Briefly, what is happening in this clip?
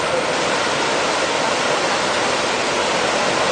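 Steady rush of whitewater: fast river current churning through a standing surf wave. The noise is even throughout, with no single splash standing out.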